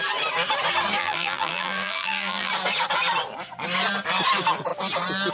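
A flock of white domestic geese honking, many calls overlapping, with a brief lull about three and a half seconds in.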